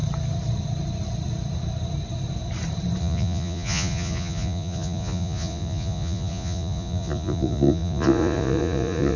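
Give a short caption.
Insects droning steadily in the trees.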